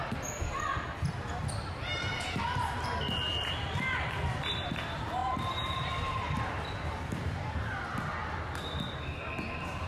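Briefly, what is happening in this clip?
Indoor volleyball gym ambience: balls being struck and hitting the hardwood floor, short high-pitched squeaks scattered throughout, and echoing voices of players and spectators.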